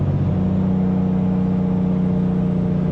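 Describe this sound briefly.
Straight-piped diesel semi truck engine running under way, heard from inside the cab.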